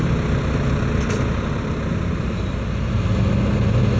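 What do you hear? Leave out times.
Large farm tractor engines running steadily, with a slow wavering low hum.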